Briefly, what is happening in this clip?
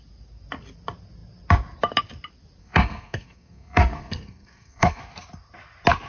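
Machete chopping bamboo on a wooden block.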